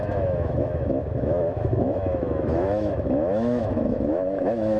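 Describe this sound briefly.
Enduro motorcycle engine being ridden hard off-road, its pitch rising and falling again and again with the throttle, with occasional knocks.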